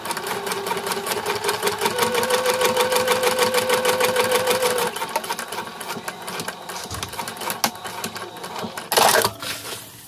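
Domestic sewing machine stitching through cork fabric: a fast, even needle clatter with a steady motor hum for about five seconds, then slower and quieter stitching. A brief loud mechanical noise comes near the end.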